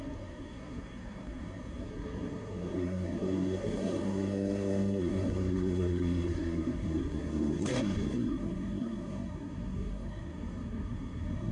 Sitting in the grass at Acacia Park, cars and normal human interaction can be heard. Recorded with ZOOM H4N Pro with a dead cat.